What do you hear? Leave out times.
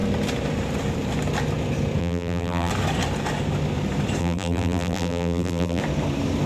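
Heavy demolition machinery running steadily on its diesel engine.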